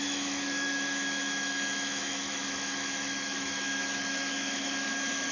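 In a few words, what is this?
vacuum cleaner motor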